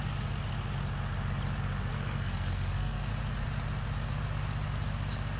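1955 Ford 650 tractor's four-cylinder engine running steadily, an even low drone.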